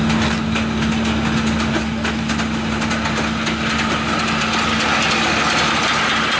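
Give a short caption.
Miniature passenger-carrying steam locomotive running toward and past on its small track.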